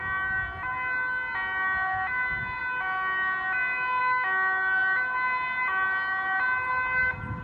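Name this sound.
ambulance siren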